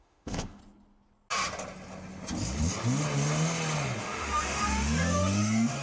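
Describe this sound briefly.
Car engine revving hard.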